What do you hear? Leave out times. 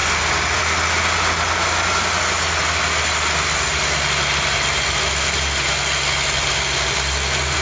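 Diesel engine of a Shantui crawler bulldozer running under load as it pushes dirt.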